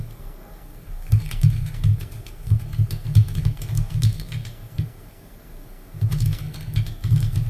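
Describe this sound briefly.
Typing on a computer keyboard: bursts of quick keystrokes separated by short pauses.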